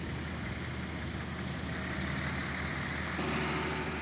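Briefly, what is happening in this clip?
Farm tractors and road traffic passing close by: diesel engines running and tyre noise.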